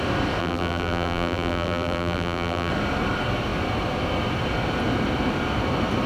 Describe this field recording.
what you can hear early morning, from the window of the guest room of the Brno art house.